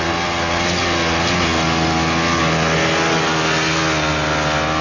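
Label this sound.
snowmobile engine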